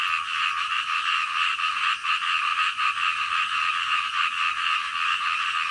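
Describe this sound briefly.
A dense chorus of many frogs calling together, steady and unbroken throughout.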